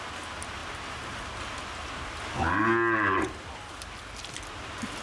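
A cow moos once about two and a half seconds in: a short call of just under a second that rises and then falls in pitch.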